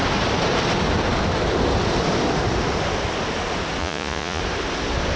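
Sea surf breaking and washing over rocks, a steady rush of water, with wind rumbling on the microphone.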